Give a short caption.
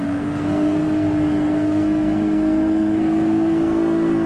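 Speedboat's outboard motor running hard under tow load.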